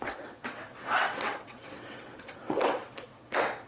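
ToughBuilt tool pouch being clipped onto a tool belt: rustling of the pouch and a few sharp plastic clicks, the sharpest near the end as the clip latches.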